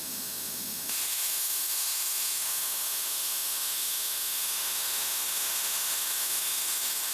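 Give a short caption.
CNC plasma cutting torch cutting steel plate: a loud, steady, high hiss of the plasma arc.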